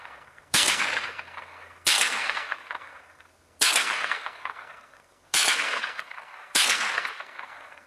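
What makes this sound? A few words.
rifle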